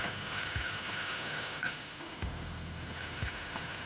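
Chopped onions, red chilies, curry leaves and lemongrass sizzling in hot coconut oil in an earthen pot, stirred with a spoon that clicks against the pot, with one sharper knock just under two seconds in.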